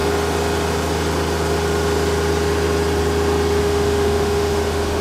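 RK24 compact tractor's three-cylinder diesel engine running steadily, a low, even hum with a constant mid-pitched tone over it.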